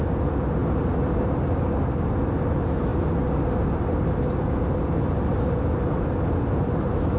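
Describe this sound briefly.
Steady cabin noise of an Airbus A320-232 in cruise: an even rush of airflow and engine noise heard from inside the passenger cabin.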